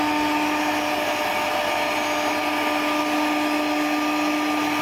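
CNC router spindle running at a steady high whine while its bit mills a hardwood cutting board, with the hiss of the cut under it.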